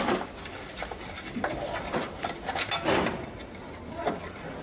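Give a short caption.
A socket wrench working the bolts of a car's metal cover plate: scattered metal clicks and clinks.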